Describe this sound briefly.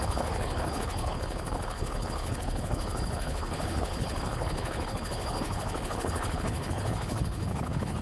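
Helicopter rotor beating steadily with a thin high whine.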